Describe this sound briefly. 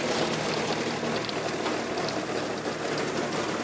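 Massey Ferguson 275 tractor's four-cylinder diesel running under load while the rotary tiller churns through weeds and soil, a loud, steady, dense machine noise.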